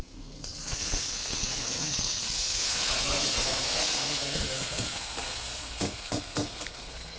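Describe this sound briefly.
Chopped vegetables stir-frying in hot oil in an iron wok, sizzling, with a steel ladle scraping and knocking against the pan.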